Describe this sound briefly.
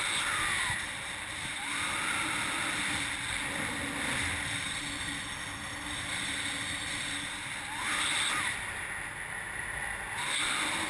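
Airflow rushing over a GoPro's microphone as the paraglider flies: a steady rush of wind noise that swells louder several times with gusts.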